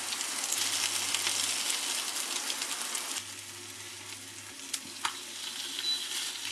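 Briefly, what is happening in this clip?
Food sizzling as it fries in a hot pan, a dense crackling hiss that drops and rises abruptly several times, with a few sharp clicks.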